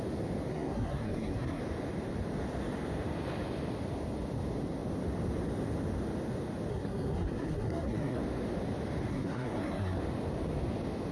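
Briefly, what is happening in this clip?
Sea surf breaking on the beach, with wind rushing over the microphone.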